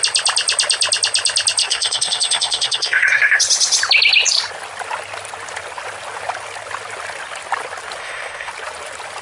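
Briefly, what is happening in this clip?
A sikatan londo songbird singing long runs of rapid, high, repeated trill notes.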